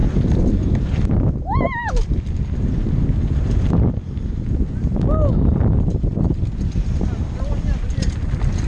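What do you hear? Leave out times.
Mountain bike rattling and bumping down a rough dirt trail, with wind buffeting the camera microphone as a steady low rumble. A few brief pitched sounds rise and fall over it.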